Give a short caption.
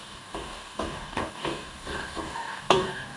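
Spatula stirring shredded chicken and ground pork frying in a pan, with about half a dozen knocks and scrapes against the pan.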